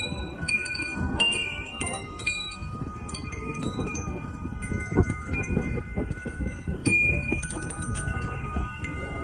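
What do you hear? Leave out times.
Chimes ringing in many overlapping, sustained tones of different pitches that strike and fade throughout, over a constant low rushing noise.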